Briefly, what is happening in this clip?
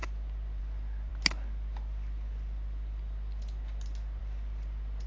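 Computer mouse clicking.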